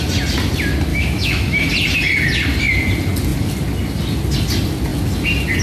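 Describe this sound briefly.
Birds calling: scattered chirps and short whistles.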